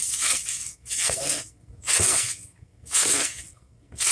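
Regular swishing bursts, about one a second, each with a faint low thump, from someone bouncing on a trampoline.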